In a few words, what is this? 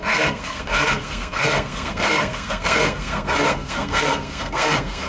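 hand saw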